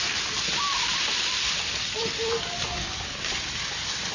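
Cattle pulling at and chewing cut bamboo branches: a dry rustling and crunching of leaves, loudest about a second in, with a few sharp snaps.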